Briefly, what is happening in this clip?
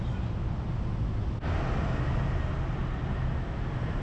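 Steady city street traffic noise, mostly low-pitched.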